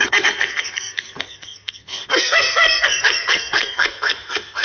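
Human laughter: a rapid string of short laugh pulses, a softer run first, then a louder burst of laughing from a little past halfway.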